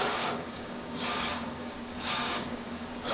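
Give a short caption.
Multitroniks LX2000 pick-and-place robot running its move test.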